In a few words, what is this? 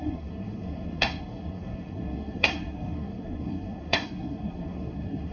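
metronome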